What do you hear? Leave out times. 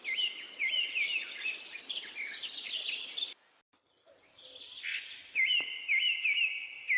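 Small songbirds chirping and trilling in a busy, overlapping chorus of high, quick notes.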